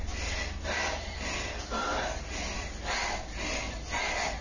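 A woman's faint, sharp breaths, about two a second, in time with punches thrown with light dumbbells: hard breathing from exertion.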